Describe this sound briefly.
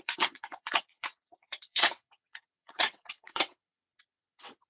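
Plastic blister packaging crackling and clicking as an action figure is worked free of its plastic tray: irregular sharp clicks and crinkles in uneven clusters.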